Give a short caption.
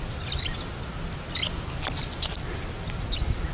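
A large flock of birds calling, many short high chirps overlapping throughout, with a few louder, harsher calls and occasional low rumbles.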